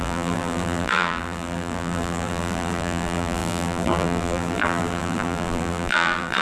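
Five sharp knocks at uneven intervals, the last two close together, as a ceramic espresso cup and a steel milk pitcher are handled on a café counter, over a steady background hum.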